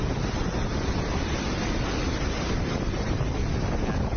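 Floodwater pouring through the open spillway gates of Ukai Dam in a loud, steady rushing roar, with wind rumbling on the microphone.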